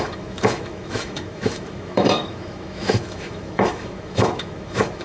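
Chef's knife chopping fresh dill on a cutting board: the blade strikes the board about twice a second at a fairly even pace.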